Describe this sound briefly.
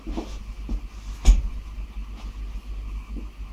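Scattered knocks and clicks of tools being handled off to the side on a workbench. Three stand out.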